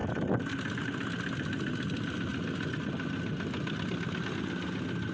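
Single-cylinder diesel engine of a Kubota ZT155 two-wheel tractor running steadily under load as it hauls a trailer through deep mud.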